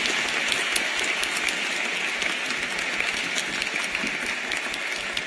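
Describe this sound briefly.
Audience applauding.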